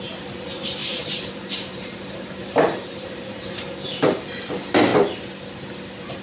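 Three short metallic knocks of a stainless steel mixing bowl being handled on a stove top, the last the loudest with a brief clatter, over a steady low hum.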